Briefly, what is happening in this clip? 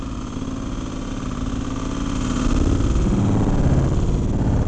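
KTM 450 EXC's single-cylinder four-stroke engine running as the bike is ridden.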